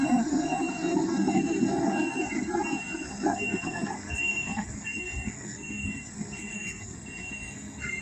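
A pickup truck's engine fading as it drives away, dying out about four and a half seconds in. Throughout, a thin high-pitched animal call repeats evenly, nearly twice a second.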